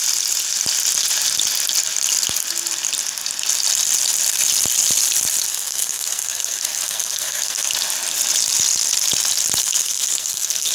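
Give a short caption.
Batter-coated anchovies deep-frying in hot oil.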